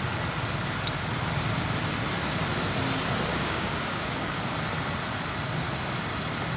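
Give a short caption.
Steady low traffic rumble, with meat sizzling on an open grill and a few sharp clicks of metal tongs on the grill rack.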